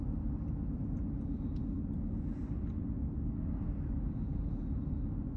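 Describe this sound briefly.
Steady road and engine rumble inside a moving vehicle.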